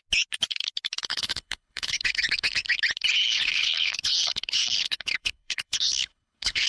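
Recorded swiftlet calls played as a swiftlet-house lure track: rapid sharp clicks mixed with high, buzzy chirping and twittering. A quick trill of short chirps comes about one and a half seconds in, and there is a brief break near the end.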